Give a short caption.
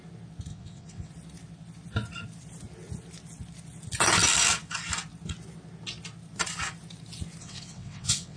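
Small metal parts of a SRAM Eagle GX rear derailleur and a hex key being handled and set down on a workbench during disassembly: scattered light clicks.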